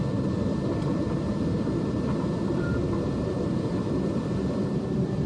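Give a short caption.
An electric suburban train running along the line, heard from inside its driving cab as a steady rumble with faint steady tones.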